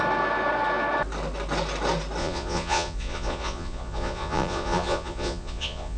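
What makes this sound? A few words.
milling machine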